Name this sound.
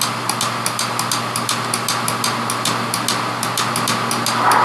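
computer mouse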